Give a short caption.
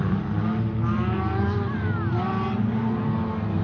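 Several stock-car engines racing at once around a dirt track, revving hard, their pitches rising and falling as the cars accelerate, lift and pass. A few short knocks come through among them.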